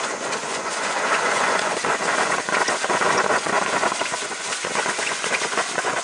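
A 200-gram firework fountain burning: a steady hiss of spraying sparks with dense crackling from crackle stars. It grows slightly louder after about a second.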